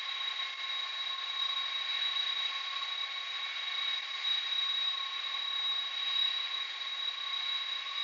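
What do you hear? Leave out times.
KC-10 Extender tankers' turbofan engines idling: a steady high-pitched whine with two held pitches over a hiss and no low rumble.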